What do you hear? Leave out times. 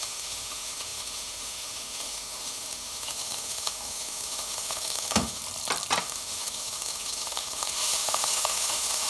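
Ginger, garlic and green chilli paste sizzling in hot oil in a non-stick pan as it is sautéed and stirred with a spatula.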